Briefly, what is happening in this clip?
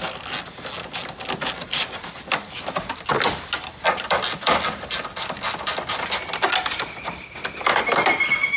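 A ratchet and hand tools working at a car battery terminal and plastic engine-bay covers being handled: scattered, irregular clicks, taps and light clatter.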